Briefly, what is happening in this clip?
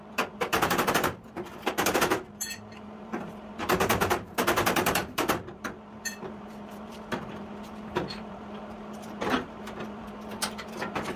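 Quick bursts of hammer blows on the steel rear fender of a 1953 Chevy truck, knocking the damaged sheet metal back into shape, with short pauses between bursts. A steady low hum runs underneath.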